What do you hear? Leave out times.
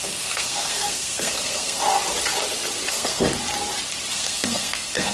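Chopped vegetables sizzling in a pan while a wooden spoon stirs them.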